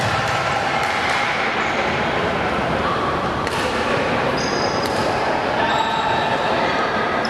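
Badminton hall ambience: a steady, reverberant din of play and voices, broken by a few sharp knocks of rackets or shuttlecocks and short high squeaks of shoes on the wooden court near the end.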